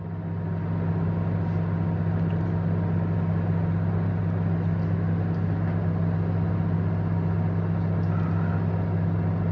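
Microwave oven running: a steady low hum over an even whirring noise, swelling over the first second and then holding level.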